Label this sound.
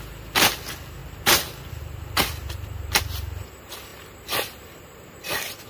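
machete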